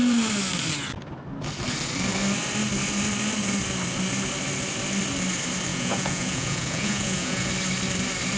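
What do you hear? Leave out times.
Jeweler's rotary handpiece spinning a fine bur against an 18k gold earring, its steady whine wavering in pitch.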